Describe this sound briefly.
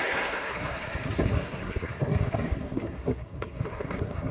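Skateboard wheels rolling over rough asphalt with a small dog riding the board.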